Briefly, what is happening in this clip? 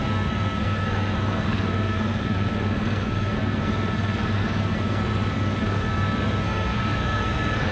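Helicopter in flight: a loud, steady drone of engine and rotor with a rapid low flutter, and a thin steady high whine on top.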